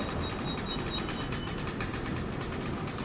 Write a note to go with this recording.
Overhead belt conveyor transporting sintered iron ore from Arcelor's Ougrée sintering plant to the blast furnace in Seraing. The noise of this conveyor used to be one of the most characteristic features in the area and has even been immortalised in the soundtracks of several films by the Frères Dardenne. Binaural recording. Zoom H2 with OKM ear mics.